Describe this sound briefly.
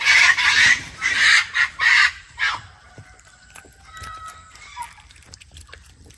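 Fox vocalising with harsh, rapid chattering calls in bursts while being fed.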